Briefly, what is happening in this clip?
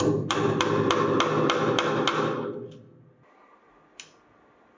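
A hammer tapping a steel nail into a wooden board.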